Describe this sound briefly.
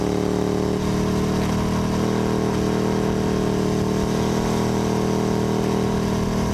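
Ducati 1098's L-twin engine and underseat exhaust running under steady throttle at riding speed.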